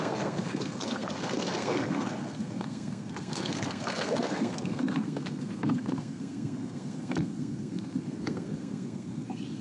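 A kayak moving on the water: irregular splashing and water noise, busiest in the first half, with a few sharp knocks later on.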